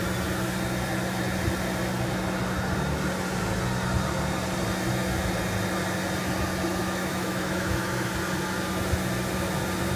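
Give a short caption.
Motionmaster 5-axis CNC router running: a steady mechanical whir with several held tones.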